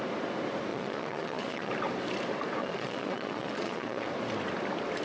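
Steady rushing of a shallow rocky river, with small splashes and drips as a hand scoops water over a bare foot, starting about a second in.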